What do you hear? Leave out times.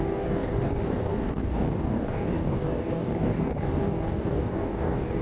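Motorcycle riding at a steady speed, heard through an action camera's microphone: heavy wind rush over the mic with a steady engine drone held at constant revs.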